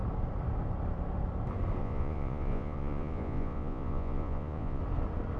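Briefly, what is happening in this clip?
Suzuki Gixxer motorcycle riding at steady speed: a constant engine drone under heavy wind rush on the microphone.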